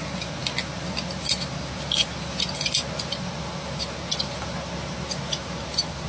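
Small irregular clicks and taps of a plastic watch link removal tool being handled and adjusted, the sharpest about two and a half seconds in, over a faint steady hum.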